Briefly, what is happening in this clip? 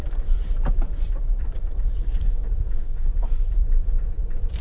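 Car driving along, a steady low rumble of engine and tyres with a few brief clatters.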